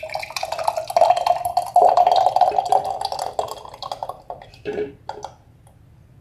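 Thick blended raisin paste pouring and plopping from a glass blender bowl into a glass jar for about four and a half seconds. Two last short splats follow about four and a half seconds in.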